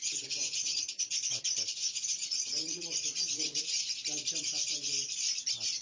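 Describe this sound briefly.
A colony of lovebirds chattering: a dense, unbroken stream of rapid, high-pitched chirps from many birds at once.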